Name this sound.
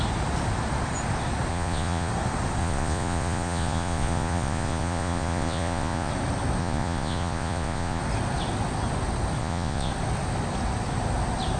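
wind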